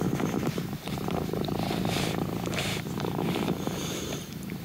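Tabby cat purring steadily, close up, with brief soft rustles of a hand stroking her fur.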